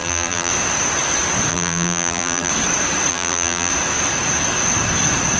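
Night insects trilling steadily in one continuous high-pitched tone over faint background hiss. A faint low rumble swells about two seconds in and again around five seconds.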